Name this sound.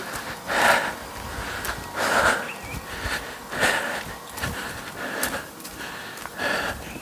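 water tap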